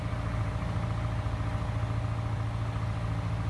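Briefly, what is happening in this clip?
Light single-engine airplane's engine and propeller droning steadily, heard from inside the cockpit on the landing approach.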